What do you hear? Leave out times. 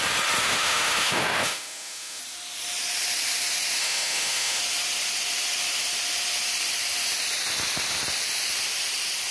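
Multipro CUT 65 air plasma cutter cutting through 10 mm steel bar.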